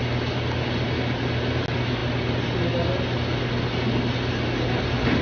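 Steady low hum with an even haze of background noise: the room tone of a restaurant dining room.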